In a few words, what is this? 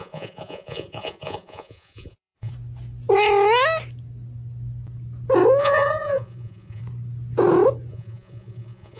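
goose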